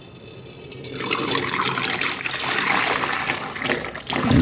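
Thin stream of liquid filling squeezed from a cut-open squishy toy trickling into a clear plastic cup, starting about a second in. Just before the end, a loud pitched sound begins.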